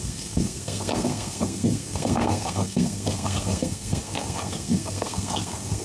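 A block of reformed gym chalk crushed and crumbled in the hands into loose chalk powder: a run of soft crunches and crackles, the loudest about two and a half and three seconds in. Played back at double speed.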